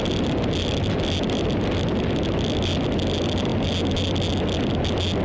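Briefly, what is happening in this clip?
Steady rush of wind on the microphone and road noise from a vehicle travelling along a paved road, with light rattling.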